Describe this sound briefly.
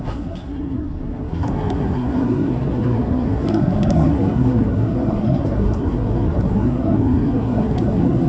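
Engine and drivetrain of a 2005 Mercedes-Benz O 530 G Citaro G articulated bus with a ZF gearbox, pulling away.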